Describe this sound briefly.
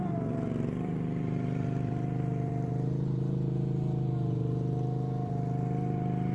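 Wacker Neuson RD12 ride-on road roller's Honda V-twin petrol engine running steadily under load, its pitch sagging briefly a few times.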